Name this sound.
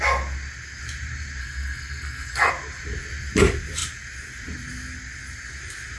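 hand tool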